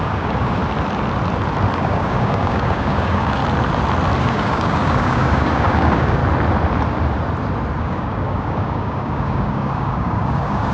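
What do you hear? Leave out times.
City street traffic.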